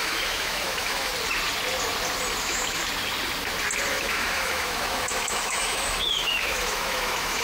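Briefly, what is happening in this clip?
Outdoor nature ambience: small birds chirping and calling here and there over a steady faint hiss.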